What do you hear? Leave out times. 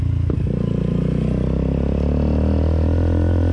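Benelli RNX 125 motorcycle engine running through a replica Akrapovic aftermarket exhaust while ridden, the revs rising and dropping again and again.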